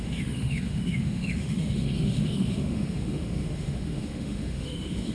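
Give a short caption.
Wind rumbling on the microphone.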